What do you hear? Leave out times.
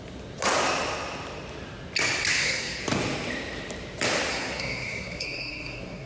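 Badminton rally.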